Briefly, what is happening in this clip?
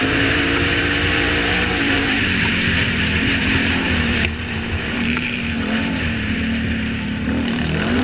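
Sport quad's engine at racing speed, heard from on board, its revs climbing and dropping again and again with throttle and gear changes. A steady rushing hiss runs underneath.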